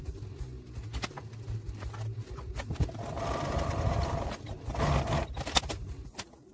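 Domestic electric sewing machine stitching lace: a low hum with small clicks, then the machine runs louder from about halfway and stops briefly near the end.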